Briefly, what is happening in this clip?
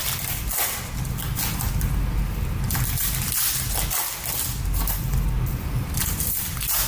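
Foil trading-card packs being torn open and handled, giving irregular crinkling and crackling of the foil wrappers throughout. A steady low hum runs underneath.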